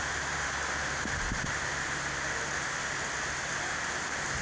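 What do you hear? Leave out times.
Steady hiss of rain during a thunderstorm.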